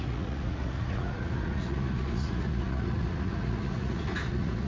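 MBTA commuter rail coach running along the track, heard from inside the passenger car as a steady low rumble, with a sharp click a little over four seconds in.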